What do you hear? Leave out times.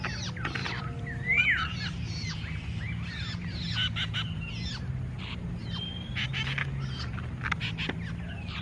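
Several birds calling at once: a busy run of short squawks and chirps with quick up-and-down notes, over a steady low hum.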